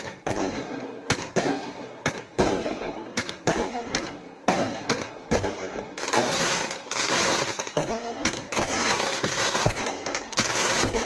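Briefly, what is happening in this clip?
Caractacus Potts Avengers Barrage Pack fireworks firing shot after shot.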